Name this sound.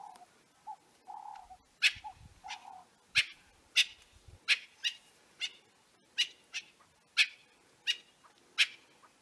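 francolin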